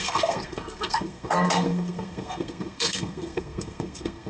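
Water being poured into a stainless steel pot of cut potatoes, then a steel spoon knocking against the pot twice as it stirs, the first knock ringing briefly.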